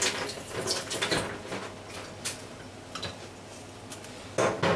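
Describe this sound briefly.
Water in a pot of chicken pieces heating on a gas stove, bubbling unevenly as it comes up toward a simmer.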